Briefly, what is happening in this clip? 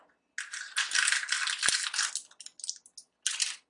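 Packaging being handled and opened by hand: a small cardboard box and its foil inner packet rustling and crinkling in irregular bursts.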